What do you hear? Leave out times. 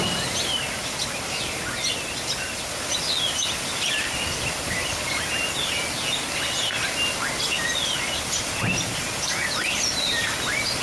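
Busy chorus of small birds chirping: many quick, high calls overlapping without a break.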